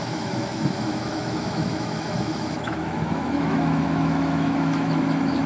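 Hyster forklift running while its hydraulics rotate a Cascade rotating clamp attachment. A steady hum sets in a little past halfway.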